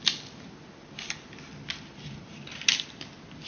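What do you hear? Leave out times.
A knife cutting through a tray of brownie topped with chocolate Easter eggs and almonds: about ten faint, short, crisp crunches and scrapes at uneven intervals.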